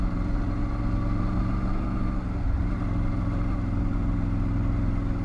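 Triumph Tiger 900 GT Pro's three-cylinder engine running steadily at a low, even road speed of about 20, a smooth unchanging drone.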